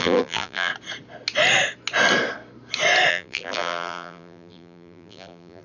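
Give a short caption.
A girl gasping and drawing in several hard breaths through an asthma inhaler.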